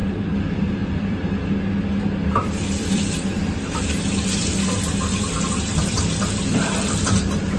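Bathroom tap running into a sink for about five seconds, starting about two and a half seconds in, while face-washing with the hands. A steady low hum lies underneath throughout.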